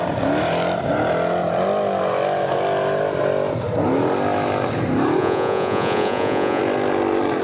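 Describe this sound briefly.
Formula Offroad car's engine revving hard as it climbs a steep sand hill, its pitch rising and falling again and again with the throttle.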